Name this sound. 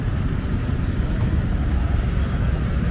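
vehicle horn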